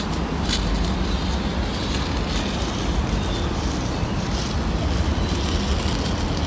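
Chalk scraping across a concrete patio in long sweeps, heard as patches of hiss that come and go, with a few small knocks, over a steady low rumble.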